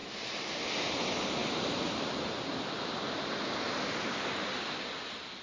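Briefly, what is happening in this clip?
Ocean surf: a wave breaks and washes up the sand.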